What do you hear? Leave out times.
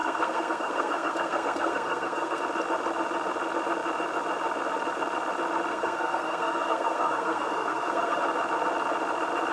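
Electric motor of a coil-winding machine running at a constant speed while it winds enamelled copper wire onto a subwoofer voice-coil former.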